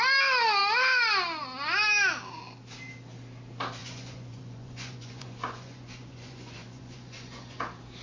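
Baby's loud, wavering vocalizing: a high-pitched 'aah' that rises and falls in pitch several times for about two and a half seconds. Then come a few faint knocks, over a steady low hum.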